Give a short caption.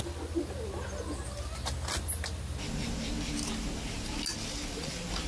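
Screwdriver working on the rusty steering-head fittings of a motorcycle.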